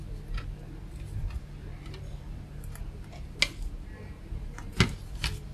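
Sparse small clicks and scrapes of fingers working the plastic outer jacket of a cable, with a few sharper clicks in the second half, over a steady low hum.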